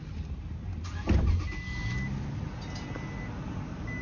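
Motor traffic running steadily, with a sharp knock about a second in and a few short, high, thin beeps.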